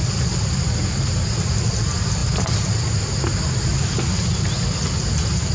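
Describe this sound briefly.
Steady high-pitched insect chorus, sitting in two even bands, over a low steady rumble.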